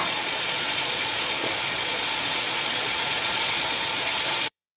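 Mutton and tomato masala sizzling steadily under the lid of an aluminium pot, with a brief clink of the aluminium lid at the very start. The sound cuts off abruptly near the end.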